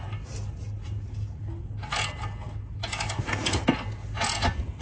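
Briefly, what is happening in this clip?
Hand ratchet wrench clicking in short, irregular runs of strokes as flange bolts and nuts on a new catalytic converter are snugged down by hand before power tightening.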